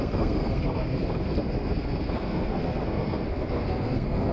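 Wind buffeting the microphone of a camera travelling at speed in a moving vehicle: a loud, steady rushing noise, deepest in the low end.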